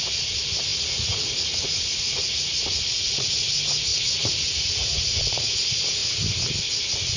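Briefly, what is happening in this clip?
Cicadas singing in a dense, shrill chorus.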